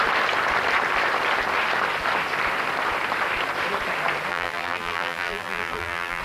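Theatre audience applauding, the clapping slowly dying away.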